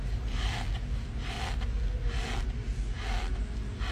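A mouthful of dry cornstarch being chewed, a short rough mouth sound about once a second, over a steady low rumble.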